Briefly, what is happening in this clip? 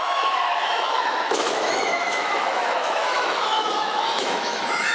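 Spectators at a wrestling show yelling and cheering, many voices overlapping throughout.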